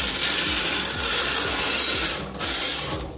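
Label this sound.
sprayer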